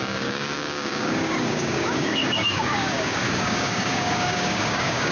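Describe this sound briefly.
A procession of motorcycles passing at low speed, their engines running and rising and falling in pitch as riders throttle. Short horn toots sound several times through the procession.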